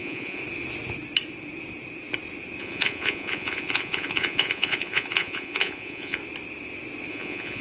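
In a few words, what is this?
spoon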